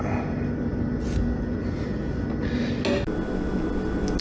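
A chef's knife trimming butcher's twine on a plastic cutting board: a few light clicks and taps, the sharpest one near the end.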